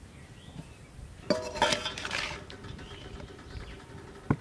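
Metal cookware clinking: a quick cluster of knocks about one and a half seconds in, with a pot ringing on briefly afterwards, then a single sharp tap near the end.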